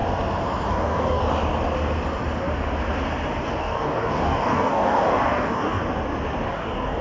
Советский район, Нижний Новгород, Нижегородская область, Россия - street sound